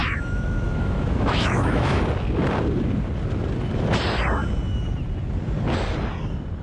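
Wind buffeting the camera's microphone in a tandem paraglider's flight: a loud rumbling rush that swells in gusts about five times, with a couple of brief faint high tones.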